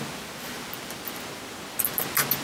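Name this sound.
computer mouse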